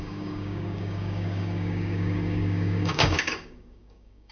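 Microwave oven running with a steady low electrical hum. About three seconds in, a couple of sharp clunks, and the hum cuts out.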